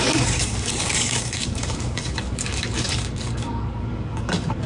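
A mop brush being stroked and crisscrossed over a canvas panel to blend acrylic paint, making a run of quick, scratchy brushing sounds. They are loudest just after the start, thin out after about three and a half seconds, and one more stroke comes near the end.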